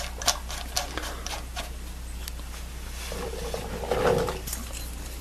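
Light, irregular metallic clicks and taps as the crankshaft bolt is fitted by hand back into the crank snout of a Honda D16 SOHC engine, with a brief louder hum-like sound about halfway through.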